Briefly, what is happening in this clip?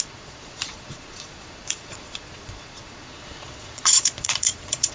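Steel locking pliers and a C-clamp being handled and worked on the metal housing of an oil pressure sensor: scattered sharp metallic clicks and clacks.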